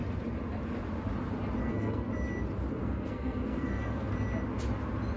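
Cabin noise of a battery-electric Scania/Higer Fencer F1 bus driving at speed: a steady low road and tyre rumble. Pairs of short high beeps come about every two seconds, and there is a single click about five seconds in.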